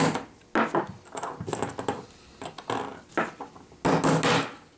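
A small hammer tapping a 60-degree punch against a steel pin seated in a metal bench block: a series of sharp metallic taps, about one every half second, the loudest near the end. The punch is staking a dimple into each side of a two-piece bolt stop pin so it sits snug.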